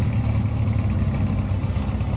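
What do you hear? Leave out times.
Classic sports car engines running loudly at idle.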